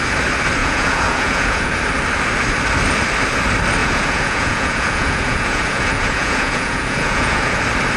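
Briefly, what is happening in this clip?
Steady wind rush and road roar while a Honda CBF500 motorcycle cruises at speed, its 499 cc parallel-twin engine running evenly underneath, heard from a helmet-mounted camera buffeted by the wind.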